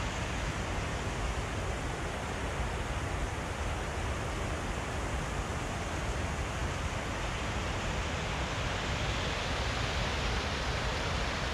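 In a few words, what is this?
spillway water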